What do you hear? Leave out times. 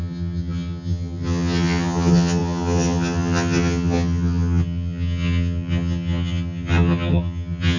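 BMX bikes on concrete: a low rolling rumble broken by many sharp clattering knocks as bikes land and drop to the ground, with voices now and then.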